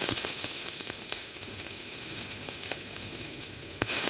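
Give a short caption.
Whole spices (cardamom, cloves, cinnamon) frying in hot ghee and oil with bay leaves, sizzling with a few pops.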